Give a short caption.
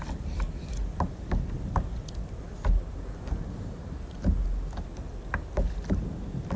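Small waves lapping and slapping against a plastic fishing kayak's hull, with irregular short knocks and splashes and a low rumble that comes and goes.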